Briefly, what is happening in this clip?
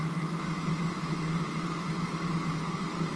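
A steady mechanical hum with an even hiss over it, unchanging throughout.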